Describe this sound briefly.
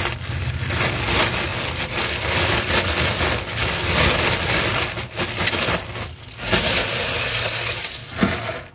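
Thin plastic packaging crinkling and tearing as it is pulled off mesh stress balls, in uneven rustling bursts.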